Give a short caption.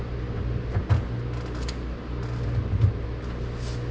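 A few light knocks and clicks as a car's power antenna assembly and its wiring connectors are handled and fitted inside the trunk.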